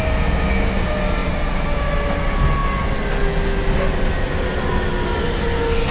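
Seibu 6000 series train's Mitsubishi SiC VVVF inverter and traction motors whining in several tones that slide slowly down in pitch as the train slows, over a steady low rumble of wheels and running gear.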